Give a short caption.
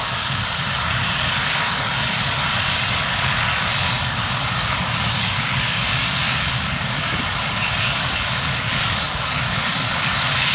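Mil Mi-17 twin-turbine helicopter running on the ground with its main rotor turning, ahead of lift-off: a steady, loud mix of engine and rotor noise.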